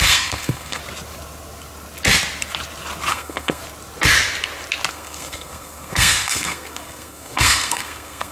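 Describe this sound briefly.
Axe chopping wood on a stump: about a dozen sharp, loud strikes at irregular intervals.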